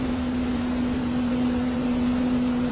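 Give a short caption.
A faint, steady hum at one pitch over a light hiss.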